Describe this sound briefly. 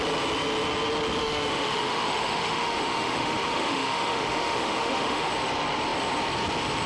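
Octocopter's brushless electric motors and propellers running in flight: a loud, steady whine over a rushing noise, with several held tones that drift slightly in pitch as the throttle changes.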